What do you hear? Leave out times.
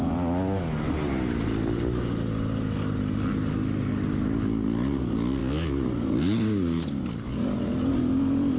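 Off-road dirt bike engine racing, its pitch rising and falling again and again as the throttle opens and closes and the gears change.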